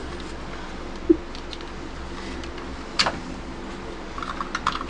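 Light clicks and taps from the plastic power-window switch panel being handled: a sharp click about a second in, another about three seconds in, and a few small ticks near the end, over a steady low hum.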